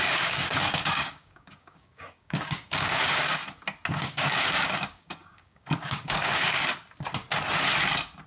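Weebles Weebledown Farm playset's plastic windmill mechanism spinning with a rapid rattling click as it is pressed, in about five bursts of a second or so each.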